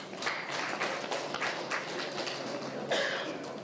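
Audience applauding, with many hands clapping at once at a steady level.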